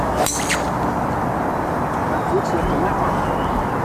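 A golf club striking a teed-up golf ball on a tee shot: one sharp crack about half a second in, over steady outdoor background noise.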